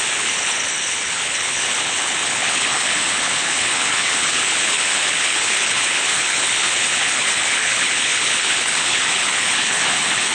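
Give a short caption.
Footsteps through dry leaf litter on a forest floor over a steady hiss of forest background noise.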